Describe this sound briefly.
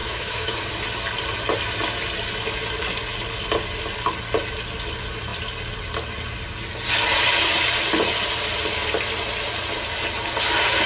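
Fish frying in hot oil in a deep pot on a propane camp stove.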